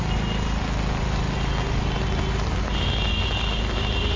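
Rain falling on a busy street, with the steady low rumble of traffic under it. A high steady tone joins about three seconds in.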